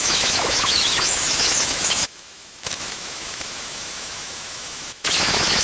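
Steady hiss of background noise with no machine tone. A little after two seconds in it drops to near silence for about half a second, then returns quieter until a brief dropout around five seconds in.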